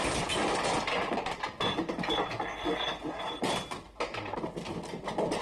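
Indistinct voices in the background, with scattered short knocks and clicks.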